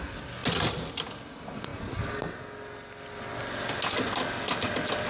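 Knocks and clicks from a wooden-framed wire-mesh gate being handled: one sharp knock about half a second in, a couple of single clicks, then a run of light clicks and taps near the end.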